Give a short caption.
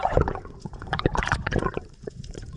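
Underwater water noise around a spearfisher's camera: irregular bubbling, gurgling and swishing as the diver moves through the water.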